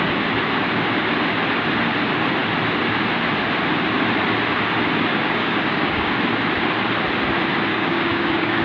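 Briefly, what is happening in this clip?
Steady hissing room noise of the kind a running fan or air conditioner makes, even throughout.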